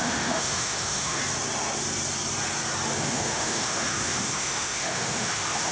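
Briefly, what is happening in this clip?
Hot-water pressure washer jet spraying against an excavator's steel side panel: a loud, even hiss with a steady engine running underneath.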